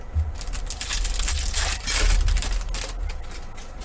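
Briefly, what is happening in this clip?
A foil trading-card pack being torn open by hand.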